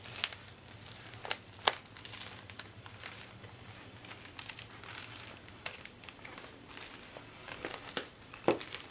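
Ceramic bathroom floor tiles crunching and crackling underfoot as someone walks on them barefoot, with irregular sharp cracks, loudest about one and a half seconds in and again near the end. The crackling under the tiles is a sign that something is not right beneath the floor.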